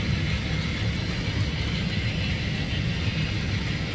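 Model freight train running on the layout track: a steady low rumble and whir as loaded hopper cars roll past.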